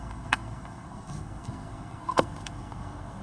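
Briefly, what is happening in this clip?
Hand screwdriver tightening the screws of a backup camera mount on a travel trailer's rear wall: a handful of scattered sharp clicks and ticks.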